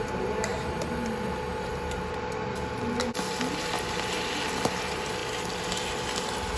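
A spoon clicking and scraping as tomato paste is scooped from a can into a hot wok. About three seconds in, liquid is poured in from a bowl and the pan sizzles. A steady hum runs underneath.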